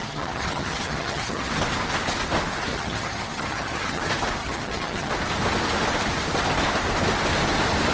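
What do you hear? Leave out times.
Heavy hail pelting a covered patio, a swimming pool and the yard: a dense, continuous clatter of countless stone impacts.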